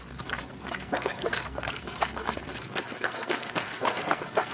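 Water splashing and sloshing in a tub as a hand scrubs a plastic toy motorbike under the muddy water, with many irregular small splashes.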